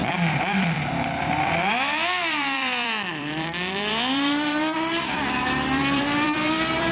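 Two sport motorcycles launching off a drag-strip start line at full throttle, their engines revving hard; the pitch climbs, drops back and climbs again with each gear change as they pull away down the track.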